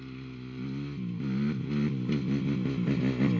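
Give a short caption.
Yamaha YZF four-stroke motocross bike approaching up a slope, its engine revving up and down and growing steadily louder.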